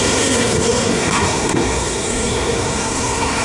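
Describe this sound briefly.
Sheet-metal press brake's motor running with a steady hum.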